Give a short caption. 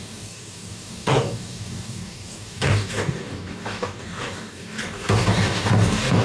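Dishes and bowls being washed by hand in a stainless steel sink.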